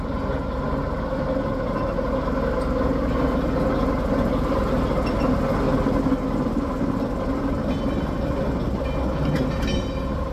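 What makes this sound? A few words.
train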